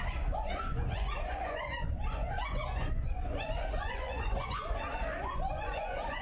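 A group of voices overlapping in short, high, rising-and-falling calls and laughter, many at once.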